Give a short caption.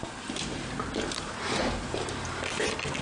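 A few soft, scattered clicks and rustles of close handling noise over faint low room tone, with no plucked notes.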